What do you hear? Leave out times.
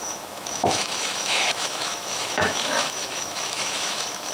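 A cleaver slicing cucumber on a round wooden chopping block.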